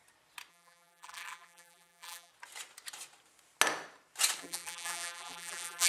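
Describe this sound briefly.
Ratchet socket wrench clicking and rattling in irregular bursts while loosening the oil drain plug of a Honda CBR600RR.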